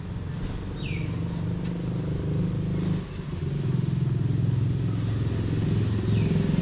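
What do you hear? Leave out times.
Motor vehicles in street traffic: a steady low engine hum.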